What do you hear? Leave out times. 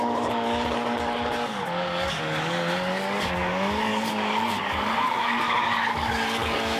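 Drift car's engine revving hard at high rpm while its tyres screech in a slide.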